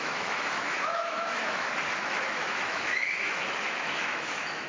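Audience applauding in a large hall, the clapping thinning out near the end.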